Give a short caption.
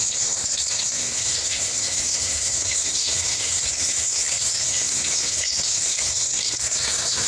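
Onion bhaji batter deep-frying in hot oil in a wok: a dense, steady sizzle and crackle of bubbling oil.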